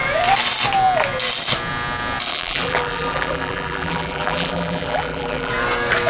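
Electric arc welding: the arc crackles and sizzles in about four short bursts during the first three seconds, then stops, leaving a faint steady hum.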